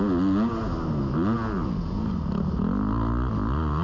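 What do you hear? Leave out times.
Motocross bike engine revving hard and backing off again and again.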